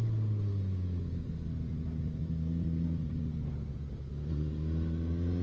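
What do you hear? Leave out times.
Suzuki GSX-S1000F's inline-four engine heard from the saddle while riding, its note falling as the throttle is rolled off and climbing again as it opens up, several times over.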